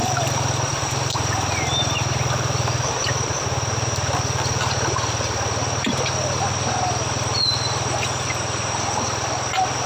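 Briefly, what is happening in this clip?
Steady high-pitched insect trill over a quiet riverside background, with a few faint clicks and short high chirps scattered through.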